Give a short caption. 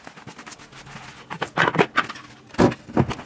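Cleaning at a stainless steel kitchen sink: scattered knocks and clatters of a bowl and cleaning tools against the steel sink and granite counter, with stretches of running tap water and scrubbing.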